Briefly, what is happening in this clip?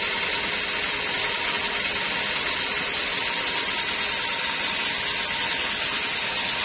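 Log band sawmill running steadily, its blade sawing through a teak log: an even, high hiss with a steady hum-like tone, holding the same level throughout.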